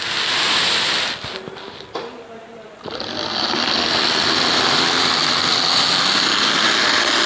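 Model electric locomotive, a model of the FS E646, running along model railway track: a steady whirring rumble of motor and wheels on rail. It drops away for about a second and a half early on, then returns louder and builds as the train passes close by near the end.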